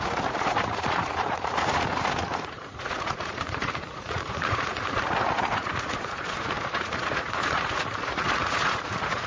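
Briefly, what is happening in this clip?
Running noise of a moving passenger train heard at an open coach door: a steady rush of wind and wheels on the rails, with constant fine rattling.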